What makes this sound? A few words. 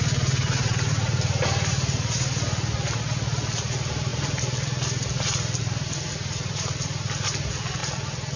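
engine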